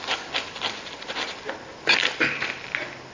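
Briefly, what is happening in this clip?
Knife sawing through a crusty baguette: a quick run of crunchy crackles as the crust breaks.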